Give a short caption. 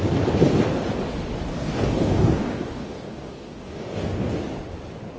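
Wind and sea wash heard on deck of a sailing catamaran under way: a steady rushing noise that fades gradually to a faint hush.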